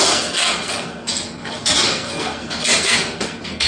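Metal wire panels of a Pet Planet rat and ferret cage clanking and rattling as they are handled and bolted together, in several separate bursts.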